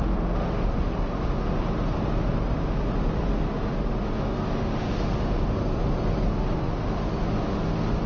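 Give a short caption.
Car engine and tyre noise heard inside the cabin while driving steadily on a snow-covered road, a continuous low hum.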